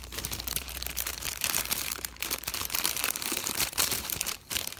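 Clear plastic bag of diamond-painting bead packets crinkling as it is handled and pulled open, a dense run of irregular crackles.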